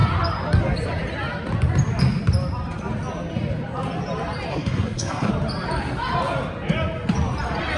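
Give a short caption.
A basketball bouncing on a hardwood gym floor during a game, with players' and spectators' voices throughout, echoing in a large gym.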